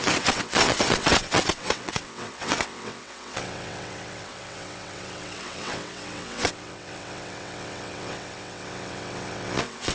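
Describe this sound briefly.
Steady multi-tone whine of a quadcopter drone's propellers and motors.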